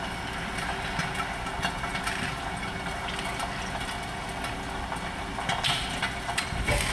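Ribeye steak frying quietly under a glass lid in a skillet, over a steady low hum, with a couple of light knocks near the end.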